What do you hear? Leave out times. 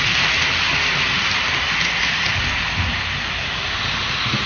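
H0-scale model freight train, hauled by an SU46 diesel locomotive model, running on the layout track: a steady rattling hiss of small wheels on rail with the locomotive's motor.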